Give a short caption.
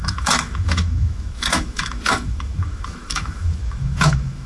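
Plastic Hess 2022 Flatbed toy truck being handled and turned on a wooden tabletop: irregular light clicks and knocks, with low thumps from the handling.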